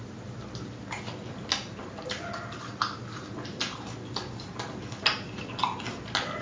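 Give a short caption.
Close-up chewing of paneer tikka masala and naan.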